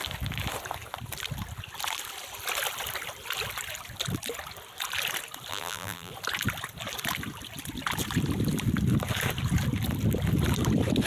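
Wind buffeting the microphone, a low rumble that grows stronger about two-thirds of the way in, with scattered short sharp clicks.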